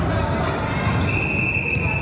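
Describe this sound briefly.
Basketballs bouncing on a gym floor amid the chatter of spectators.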